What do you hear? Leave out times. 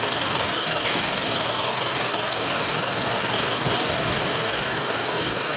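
Diesel engine of a Universal 650 tractor running steadily at close range, with a constant clattering drone.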